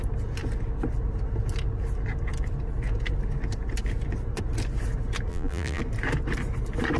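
Small clicks and light plastic rattles as a USB charger cable is fed through the opened centre console behind the dash, over a steady low hum.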